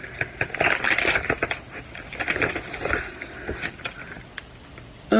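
Crinkling of plastic snack-bag wrappers and rustling paper as snack packets and the crate's booklet are handled, with scattered small rustles and clicks. Right at the end a loud, held pitched sound begins.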